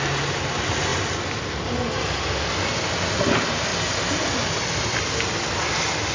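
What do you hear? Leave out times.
A matchstick model burning: the steady rush of the flames, broken by a few sharp crackles.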